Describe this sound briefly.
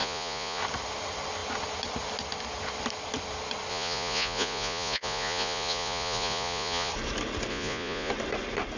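Scattered light clicks and taps of metal tweezers and fingertips on the opened iPhone SE 2020's internals, as the display's flex cable connectors are pressed onto the logic board. A steady hum runs underneath.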